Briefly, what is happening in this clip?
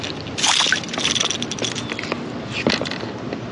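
Water splashing and sloshing beside an inflatable kayak in short, irregular bursts.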